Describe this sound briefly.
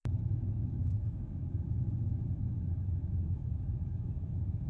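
Steady low rumble of a car being driven, heard from inside the cabin.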